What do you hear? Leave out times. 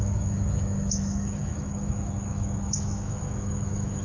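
Insects trilling in one unbroken high-pitched note.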